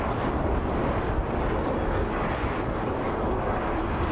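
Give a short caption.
Canadair CT-114 Tutor jets of the Snowbirds team, each with a single turbojet engine, flying a display overhead.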